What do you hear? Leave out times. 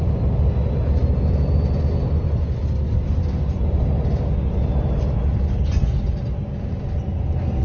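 The six-cylinder diesel engine of a MAN NL323F city bus running as the bus drives, its low drone swelling and easing with throttle.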